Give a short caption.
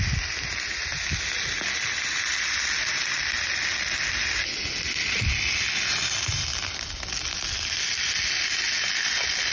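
Ribeye steak sizzling on the hot plates of a Tefal OptiGrill Elite XL contact grill.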